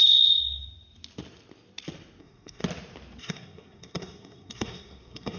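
A loud high-pitched start signal sounds for about a second. Then a jump rope skips steadily on a concrete court, the rope slapping the ground and the feet landing in short sharp ticks about every 0.7 seconds.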